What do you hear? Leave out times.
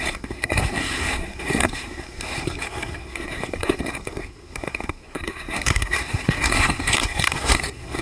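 Irregular knocks, bumps and rustling picked up by a helmet-mounted action camera as it is jostled.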